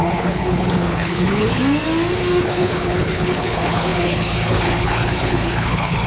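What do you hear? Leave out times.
Engine of a modified garden pulling tractor working under load as it drags a weight sled.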